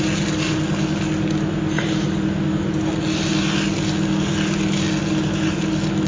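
Steady low electrical hum with a faint even hiss: background room tone, with no clear sound from the sugar being sprinkled. One faint click about two seconds in.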